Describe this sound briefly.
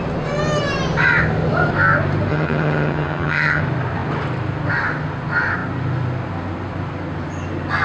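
Birds calling.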